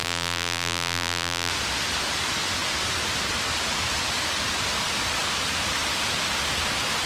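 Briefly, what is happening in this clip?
Wide waterfall cascading over many thin layers of rock, rushing steadily.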